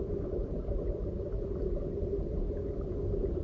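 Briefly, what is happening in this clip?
Steady, muffled rumble of stream water recorded underwater, with faint scattered clicks.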